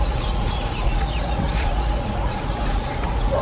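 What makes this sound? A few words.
ambience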